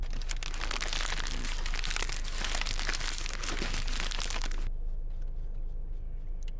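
A red-and-white fast-food takeout bag being crumpled and crushed in the hand: dense crackling that stops about five seconds in.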